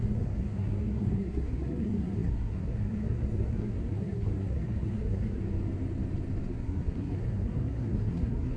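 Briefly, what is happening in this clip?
Kubota M7172 tractor's four-cylinder diesel running at a steady pitch under load while pulling a plough, heard inside the cab as an even low hum.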